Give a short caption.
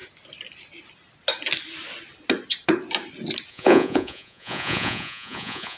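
Scissors snipping loose thread ends after a seam has been sewn, with short clicks and brief fabric rustling between the cuts.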